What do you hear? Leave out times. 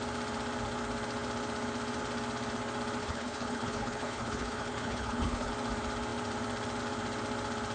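Super 8 film projector running: a steady motor whirr and hum, with a few faint low bumps.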